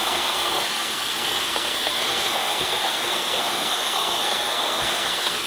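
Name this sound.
vacuum cleaner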